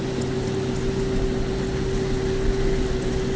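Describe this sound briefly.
Tractor engine running steadily with a constant hum over a low rumble, hauling a trailer loaded with rice sacks.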